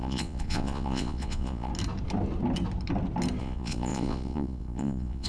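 Metal hand tool clicking in quick, irregular strokes as a hydraulic brake light switch that has just been broken loose is unscrewed from its brake-line fitting.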